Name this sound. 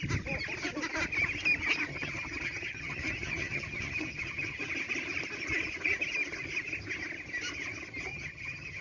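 poultry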